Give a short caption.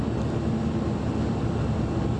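Ferry engines running with a steady low drone and several held tones.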